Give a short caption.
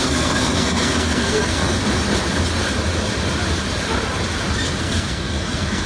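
Freight train of open coal hopper cars rolling steadily past, a continuous low rumble with the clickety-clack of steel wheels over the rail joints.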